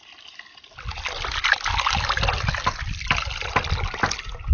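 Water trickling and splashing, starting about a second in and running on with many small spatters.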